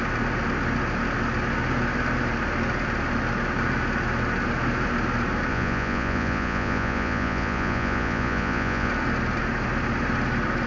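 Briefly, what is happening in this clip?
Heavy diesel engines of a mining excavator and a Cat 777D haul truck running steadily at a constant level.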